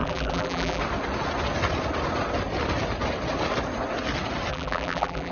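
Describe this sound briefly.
Steady rush of wind over the microphone of a motorcycle riding at highway speed, with engine and road noise mixed into it.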